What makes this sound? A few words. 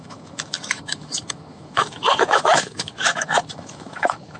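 clicks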